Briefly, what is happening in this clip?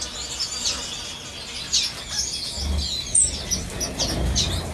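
A mixed flock of small exotic finches, among them star finches, cordon bleus and Senegal firefinches, chirping and calling throughout. Many short high calls overlap with stretches of rapid high trilling.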